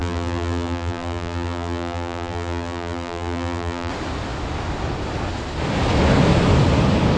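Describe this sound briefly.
Ocean surf washing against a rocky shore, with wind on the microphone.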